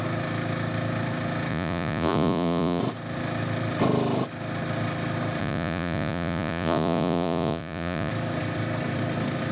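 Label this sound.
engine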